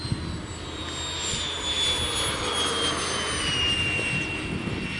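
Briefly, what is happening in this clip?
Electric ducted fan of a 3D-printed RC Harrier jet in flight.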